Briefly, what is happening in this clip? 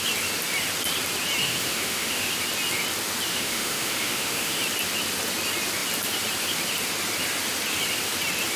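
Steady forest rain ambience: an even hiss of rain with scattered drops ticking, and a faint high chirring that swells and fades in the background.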